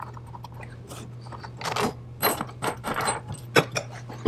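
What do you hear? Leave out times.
Screwdriver clicking and scraping on the screws and cast cover of a 1954 McCulloch 99 chainsaw's carburetor as the cover is unscrewed and worked loose.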